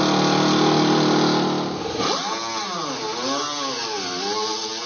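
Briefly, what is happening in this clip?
A pneumatic air hammer with a sheet-metal cutter bit ripping through rusted quarter-panel sheet metal in bursts, with rapid short trigger pulses.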